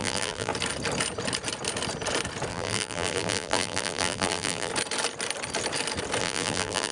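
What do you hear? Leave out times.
Sacco dog cart rolling over a gravel and dirt trail behind a single pulling dog, its wheels and metal frame rattling with many small clicks.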